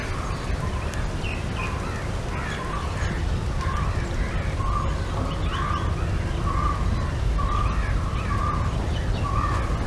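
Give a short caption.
Crows cawing repeatedly over steady outdoor background noise.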